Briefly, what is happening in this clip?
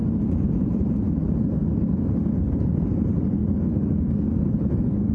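An airliner touching down on the runway, heard from inside the cabin.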